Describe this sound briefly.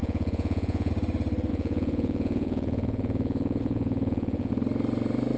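2005 DS650X quad's single-cylinder four-stroke engine running steadily while the quad is ridden at low speed, its pitch rising and falling a little with the throttle.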